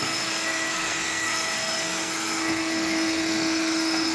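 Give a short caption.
A woodworking machine's electric motor running steadily for the whole stretch. It gives a constant hum under a loud hiss that swells and fades a little.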